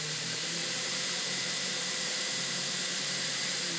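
Outlaw II 2x72 belt grinder running unloaded at high speed, its 1.5 horsepower motor on a variable frequency drive: a steady hiss of the abrasive belt over the small contact wheel, with a steady whine.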